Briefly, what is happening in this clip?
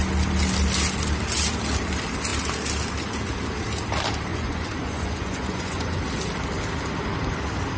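Clear plastic wrapping crinkling as a plastic penguin wall shelf is pulled out of its bag and handled.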